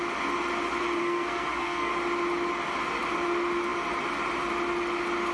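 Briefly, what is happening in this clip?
Deutsche Bahn ICE-T electric tilting train pulling slowly into the platform. It gives a steady electric hum with a level whining tone over a low rumble.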